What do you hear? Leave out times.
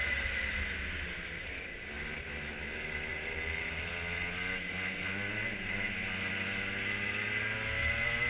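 Rotax Junior Max 125cc two-stroke kart engine at race pace, its revs climbing along the straights and falling away into the corners several times over, with a steady high whine running under it.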